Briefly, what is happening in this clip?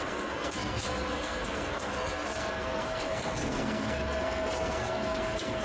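Potato chip production line machinery running: a steady hum of electric gear motors and conveyors with a constant whine, and scattered light clicks and knocks.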